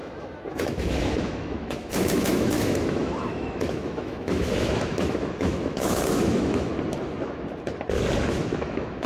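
Aerial fireworks bursting overhead: a dense run of sharp bangs over continuous crackling, swelling into several louder volleys.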